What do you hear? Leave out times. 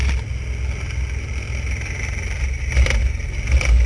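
Vintage snowmobile engine running while riding along.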